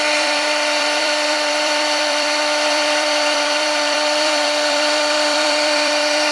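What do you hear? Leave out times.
CNC router spindle running at speed.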